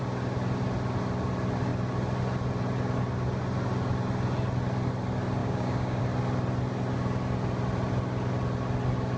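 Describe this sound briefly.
Light aircraft's engine and propeller droning steadily in cruise flight, heard inside the cabin as a constant low hum with steady rushing noise.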